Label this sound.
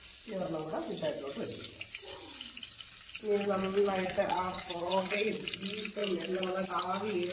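frying food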